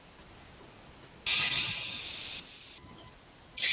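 A woman's audible breath during a paced breathing exercise: a soft, hissing exhale about one and a half seconds in that fades away over about a second, then a short, sharp intake of breath near the end.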